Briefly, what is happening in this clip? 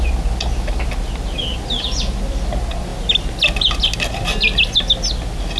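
Young chickens peeping.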